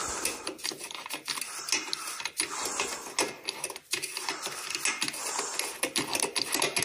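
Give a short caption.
Light metallic clicking of a spark plug socket and extension being turned by hand as a spark plug is threaded into a small Honda engine's cylinder head.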